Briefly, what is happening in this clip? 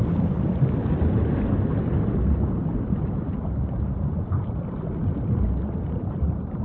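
Whale calls over a steady low rumble.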